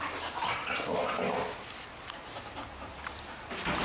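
Dogs moving about at close range: panting, claws clicking on a tile floor, and a short whine or whimper around the second second. A loud, sudden short burst of sound comes near the end.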